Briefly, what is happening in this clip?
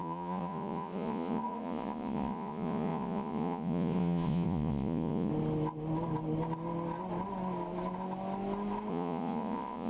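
A race car's engine heard from inside the cabin, driven hard. The revs climb and drop back again and again as it accelerates, shifts and slows for the turns.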